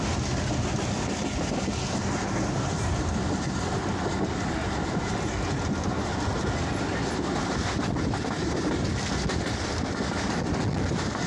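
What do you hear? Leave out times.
Passenger train running along the track, heard from on board: a steady, loud rumble of wheels on rails with the rattle of the carriage.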